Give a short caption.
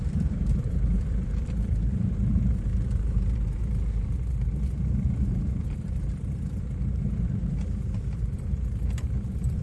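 Wind buffeting the microphone: a steady low rumble that rises and falls, with a few faint clicks.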